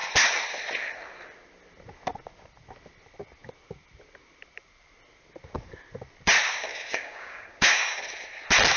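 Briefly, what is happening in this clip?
Rifle shots fired at running feral hogs.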